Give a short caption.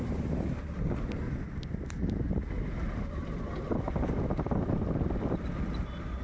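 Wind buffeting a phone's microphone over the steady rumble of a moving vehicle on a road.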